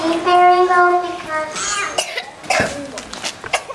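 A young child's voice speaking with drawn-out, held words, then several short sharp noises in the second half.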